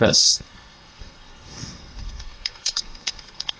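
Computer keyboard typing: a quick run of about eight sharp key clicks in roughly a second, starting near the end.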